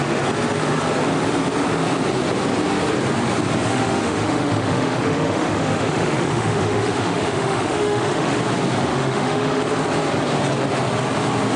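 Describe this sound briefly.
A pack of IMCA Modified dirt-track race cars racing around the oval, the V8 engines of several cars running together in one loud, steady mix of engine noise.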